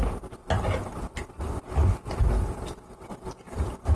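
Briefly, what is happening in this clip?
Eating from a frying pan: a fork clinking and scraping against the pan as pasta is picked up. About half a dozen dull, low thumps are the loudest sounds, with short clicks between them.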